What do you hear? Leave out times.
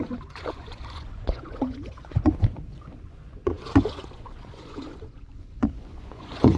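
Irregular knocks and clatter aboard a fishing boat, over a steady low rumble.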